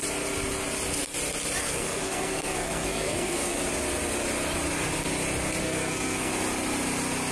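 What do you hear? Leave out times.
Ambience of a busy covered market: background voices of shoppers over a steady noisy hubbub.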